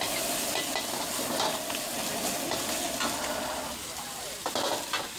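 Vegetables sizzling in a wok as a metal ladle stirs and scrapes them, with sharp clanks of the ladle against the wok every half second to second. The sizzle eases after about four seconds, and a quick clatter of metal knocks comes near the end.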